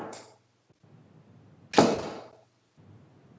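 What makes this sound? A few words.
dart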